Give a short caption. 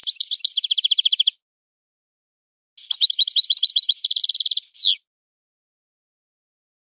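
Moroccan goldfinch (European goldfinch) singing: three quick twittering phrases of rapid high notes with silent pauses between them.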